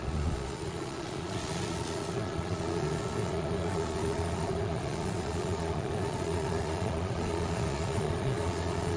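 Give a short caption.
Keditec 9060 UV flatbed printer running as it prints: a steady mechanical hum with several held tones over a rumble, growing slightly louder.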